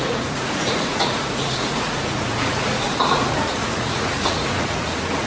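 Noodles stir-fried in a wok: a steady sizzling hiss, with the steel ladle clanking against the wok several times, loudest a little over two and a half seconds in.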